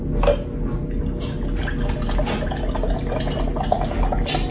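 Iced pumpkin spice latte poured from a bottle into a glass mug, the liquid splashing and trickling into the glass.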